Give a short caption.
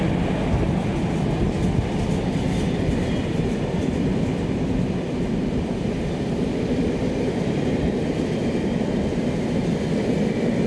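Belgian Série 27 electric locomotive and its M4 passenger coaches rolling past: a steady, loud rumble of steel wheels on rail.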